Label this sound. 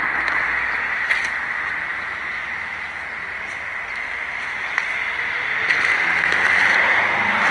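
background noise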